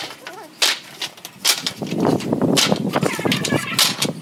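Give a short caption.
Reclaimed pallet boards and wooden beams dropped one after another onto a pile on a concrete floor.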